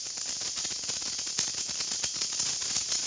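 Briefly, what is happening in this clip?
A burning senko hanabi (Japanese incense sparkler) in its branching-spark stage, fizzing with a steady high hiss and many faint irregular crackles as the glowing dross ball throws sparks.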